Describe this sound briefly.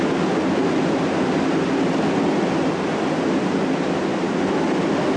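An IRT subway train of R62A cars standing at the platform with its onboard equipment running: a steady, loud hiss with a hum beneath it.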